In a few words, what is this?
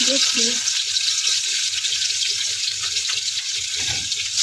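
frying onion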